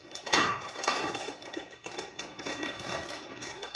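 Clear plastic candy bag crinkling and rustling as it is handled, with a short ringing clink about half a second in, the loudest moment.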